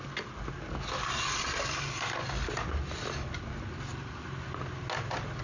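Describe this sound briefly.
Handling noise from tools being moved about: scattered sharp clicks and light knocks.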